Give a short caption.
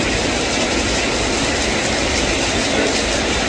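Heavy tropical downpour: steady rain falling into puddles and onto wet gravel, with a low rumble underneath.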